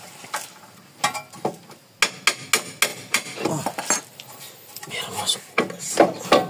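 Metal-on-metal tapping as the lower control arm with new bushings is knocked into place on the front suspension: five quick sharp taps about two seconds in, some clatter of parts, then three more taps near the end.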